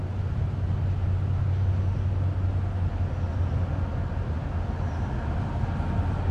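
Approaching train with a steady, low diesel engine rumble and rail noise.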